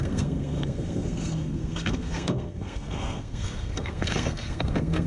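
A key clicking in a car door lock and the door latch opening: a few sharp clicks, the loudest about halfway through, over the steady low hum of a running vehicle engine.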